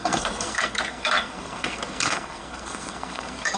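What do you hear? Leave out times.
Upturned glass jar knocking and rattling against the bottom of a stainless steel pot of boiling water, with irregular clicks over the bubbling of the water, as the jar is sterilized.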